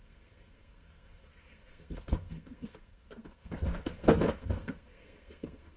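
Cat scrambling and jumping about a carpeted cat tree: a quick run of knocks, thumps and claw scrabbles starting about one and a half seconds in, with the loudest thump a little past the middle.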